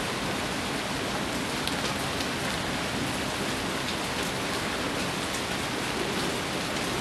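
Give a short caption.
Steady rain falling: an even hiss with many small drop ticks on top, unchanging throughout.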